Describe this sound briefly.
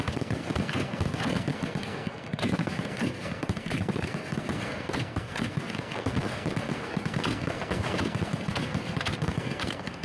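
Fireworks finale barrage heard from close to the launch site: shells launching from mortars and bursting overhead in rapid, overlapping succession.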